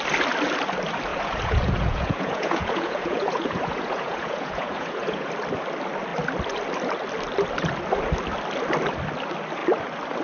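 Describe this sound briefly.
River water rushing steadily over a shallow current, with a few low thumps.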